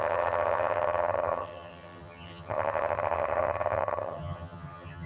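Great spotted woodpecker drumming on a tree trunk: two rapid rolls of knocks, each about a second and a half long, a second apart, the spring territorial signal of the species. A low rumble follows near the end.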